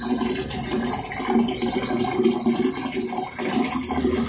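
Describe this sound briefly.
Water running steadily through an agarwood oil distillation setup: the flow of cooling water and distillate through the stainless-steel condenser into the glass oil separator.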